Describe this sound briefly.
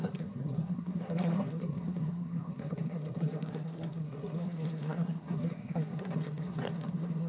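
Walk-behind hot-pour crack-sealing melter machine running steadily, with scattered clicks and knocks.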